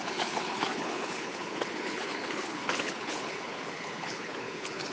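Steady outdoor background hiss with a few scattered short clicks, the most distinct about one second and three seconds in.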